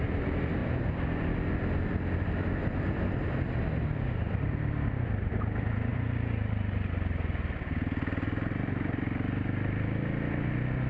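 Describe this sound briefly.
Can-Am DS 450 ATV's single-cylinder four-stroke engine running under way. Its pitch rises and falls again and again as the rider accelerates and eases off.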